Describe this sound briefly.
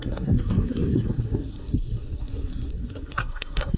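Water heard from underwater.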